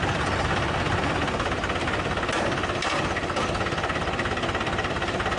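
Mahindra tractor diesel engine running steadily with a rapid, even chugging. Three sharp clicks come near the middle.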